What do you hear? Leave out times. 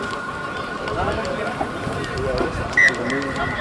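Rugby players and spectators calling out in the distance during open play, over a steady high-pitched hum.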